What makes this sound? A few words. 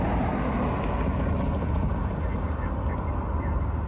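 car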